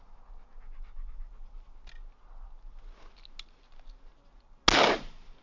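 A 20-gauge over-and-under shotgun fires once at a passing dove about four and a half seconds in: a single sharp blast with a short decaying tail. Before it, a dog pants softly.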